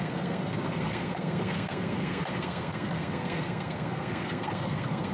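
Inside a truck's cab moving slowly: a steady low hum of the engine and road noise, with scattered faint clicks.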